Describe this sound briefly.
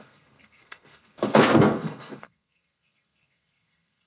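Gloved boxing punches landing on a film soundtrack.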